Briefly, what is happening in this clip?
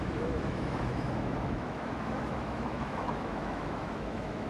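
Outdoor street ambience: road traffic.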